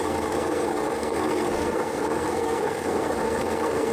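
Yamaha YZR-M1 MotoGP bike's crossplane inline-four engine running steadily at idle.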